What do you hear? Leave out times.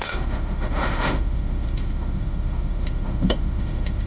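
Scattered light clinks and taps of hand tools and metal parts being worked on a marine generator's engine.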